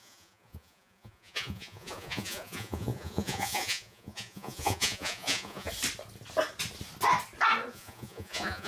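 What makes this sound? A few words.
dogs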